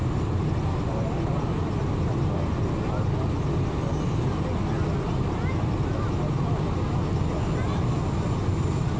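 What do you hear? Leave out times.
Distant rumble of an Atlas V rocket climbing away after launch: a steady, low, crackling roar.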